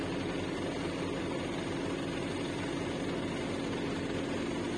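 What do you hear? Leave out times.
Backhoe loader's diesel engine running steadily with a constant hum while its bucket digs into soil.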